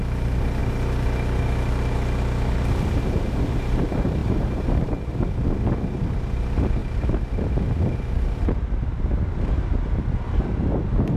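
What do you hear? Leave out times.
Loncin G420 single-cylinder petrol engine running steadily under load, driving a belt-driven pressure washer pump.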